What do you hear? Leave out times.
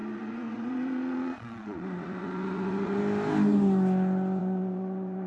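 Suzuki Swift rally car's engine accelerating hard toward and past, its pitch climbing.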